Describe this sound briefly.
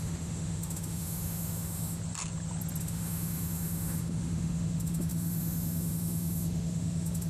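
Steady low drone of a large tanker ship's engines under way: a continuous hum with a few held tones that swells slightly late on.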